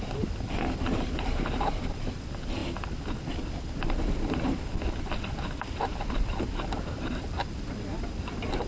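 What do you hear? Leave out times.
Norco Sight full-suspension mountain bike riding down a rough dirt singletrack: a steady wind and tyre rumble on the microphone, broken by many irregular clicks and rattles as the bike jolts over ruts and roots.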